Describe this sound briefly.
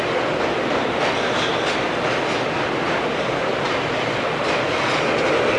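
Subway train running.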